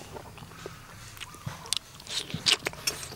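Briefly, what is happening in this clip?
Close-up eating sounds: a person biting and chewing cooked fish flesh.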